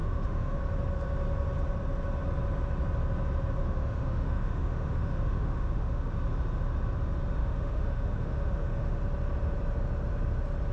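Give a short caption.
Semi truck driving along at steady speed: constant engine and road noise with a steady hum over it.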